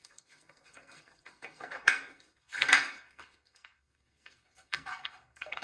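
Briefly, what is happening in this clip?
Tools working on snow blower bolts and parts: clicks, rattles and a run of rapid mechanical ticking.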